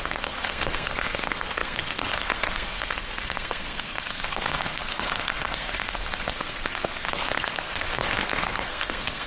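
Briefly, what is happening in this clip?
Intro of a vinyl record playing on a turntable: a dense, irregular crackling patter like rain falling on a surface, over a steady low hum.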